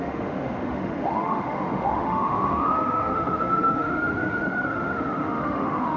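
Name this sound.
siren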